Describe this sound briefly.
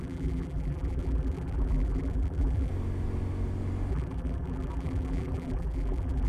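Royal Enfield Continental GT 650's parallel-twin engine accelerating hard through the gears.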